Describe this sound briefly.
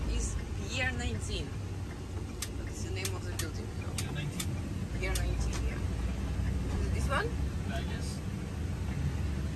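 A box truck's engine and road noise heard from inside the cab while driving: a steady low rumble.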